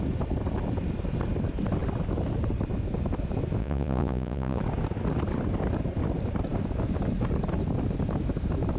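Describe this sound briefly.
Loud, steady wind rush on the microphone of a motorcycle being ridden, with the motorcycle's running engine blended in underneath.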